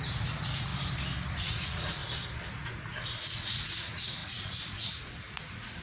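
Dachshund sniffing along the ground, a run of short, quick sniffs at about three or four a second, loudest from about halfway through.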